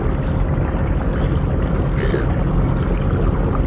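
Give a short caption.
Steady wind and water noise around a kayak on open water, with a faint steady hum underneath. A few short, high, downward-gliding chirps come and go.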